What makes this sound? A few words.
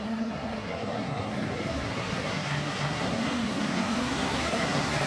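fire truck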